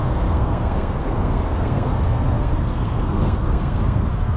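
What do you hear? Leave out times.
Car driving along a road: a steady low rumble of tyres, engine and wind noise.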